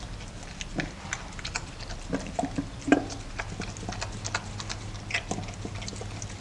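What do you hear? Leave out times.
Kelpie–German Shepherd cross dog chewing raw food from a stainless steel bowl.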